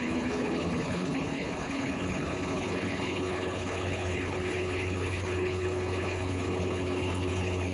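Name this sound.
tow truck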